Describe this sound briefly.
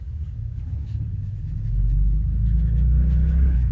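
Soft scratching of a wax-based Prismacolor Premier coloured pencil on paper in short, repeated shading strokes.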